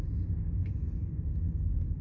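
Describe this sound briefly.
Steady low road and engine rumble inside a moving car's cabin.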